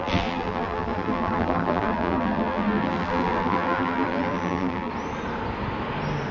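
Steady city street traffic noise, with a few faint short high chirps in the second half.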